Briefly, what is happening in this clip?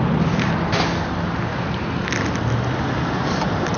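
Street traffic.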